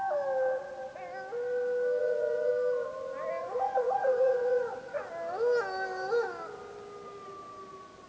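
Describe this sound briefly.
A pack of gray wolves howling together in chorus, several voices at different pitches overlapping, the pack answering a pup's howls.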